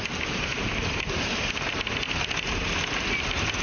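Steady rushing noise of a moving vehicle heard from inside through an open window, with a dense scatter of faint crackles and clicks.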